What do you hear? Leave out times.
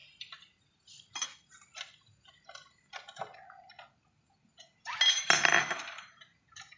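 Metal tools and parts clicking and clinking during work on an electric scooter's sprocket and chain, in scattered separate taps.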